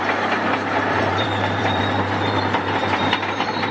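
Military bulldozer's engine running with clanking tracks: a steady low hum under a rattling mechanical clatter.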